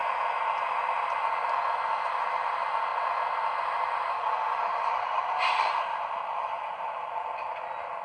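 Sound decoder of an Acme E402 model locomotive playing the real E402's traction-motor cooling fans through its small onboard speaker: a steady rushing noise with a brief hiss about five and a half seconds in, fading gradually near the end.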